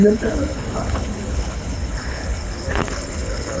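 Crickets chirping steadily and faintly in the background, with a brief voice at the very start and a single sharp click about three seconds in.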